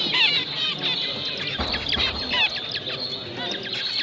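Many zebra finches calling at once: a dense, continuous chatter of short, overlapping chirps.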